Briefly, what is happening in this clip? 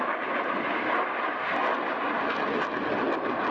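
MiG-29 fighter's twin Klimov RD-33 turbofan jets running loud and steady as the jet pulls through a hard turn in its display, a dense rushing noise without breaks.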